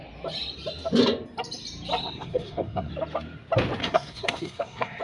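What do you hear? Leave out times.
Roosters and hens clucking and calling repeatedly.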